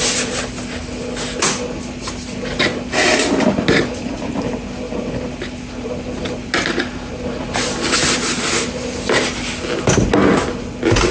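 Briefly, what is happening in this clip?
Rubbing, scraping and knocking of kitchen things handled on a table: a large plastic flour jar opened and moved about, and a metal sieve in an enamel basin.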